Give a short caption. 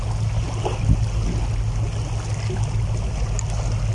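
Small sea waves lapping and trickling among shoreline rocks, with scattered small splashes and a steady low hum underneath throughout.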